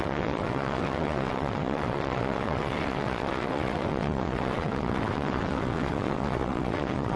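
Wind buffeting the microphone while riding on a moving motorcycle, a steady, loud rumble and hiss that drowns out the engine.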